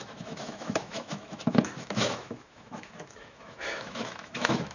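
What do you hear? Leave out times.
Plastic wheel-arch liner of a Mercedes W203 being pulled and worked loose from the front wheel arch by hand.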